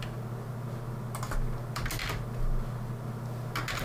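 Computer keyboard keystrokes: a few scattered key presses in small clusters, faint, over a low steady hum.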